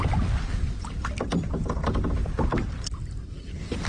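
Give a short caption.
Plastic fishing kayak moving through the water, water washing and lapping along the hull.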